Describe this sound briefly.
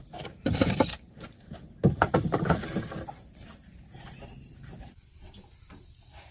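Irregular water splashes and knocks from a small fishing boat, over a steady low rumble.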